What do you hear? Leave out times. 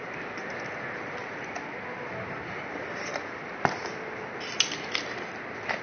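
Cardboard shipping box being torn open by hand: tape and flaps ripped and crumpled in crackling tears and clatters.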